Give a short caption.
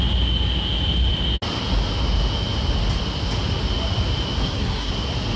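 Cabin noise of the Honolulu Skyline driverless train car running along its elevated track.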